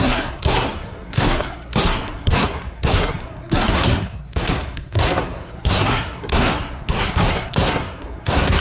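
Several pistols firing in quick, uneven succession, about two to three shots a second, each shot ringing on in an indoor shooting range. The shooting stops near the end.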